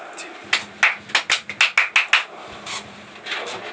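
Hand claps close to the microphone: a quick run of about nine sharp claps in under two seconds, then a few softer, scattered ones.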